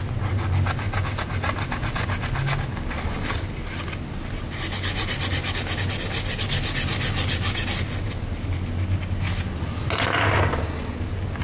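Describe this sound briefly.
A bristle brush and a plastic tool rubbing and scraping over the bare frame of a Sony Xperia Z5 as it is cleaned of dust, with dull handling noise.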